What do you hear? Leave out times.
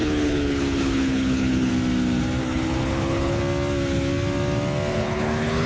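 Aprilia RSV4 RF's V4 engine heard onboard at speed on a race track.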